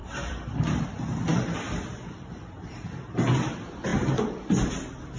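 Irregular soft thumps of footsteps on a bare floor, with a few sharper knocks from a closet door being handled.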